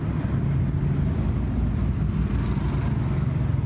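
A motor or engine running steadily, a low, even hum that holds the same pitch and loudness throughout.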